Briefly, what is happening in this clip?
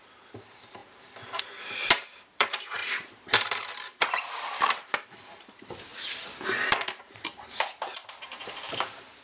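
Small plastic lens parts and a clear plastic packaging tray handled and set down on a wooden table: scattered sharp clicks and clatters with stretches of plastic rustling between them.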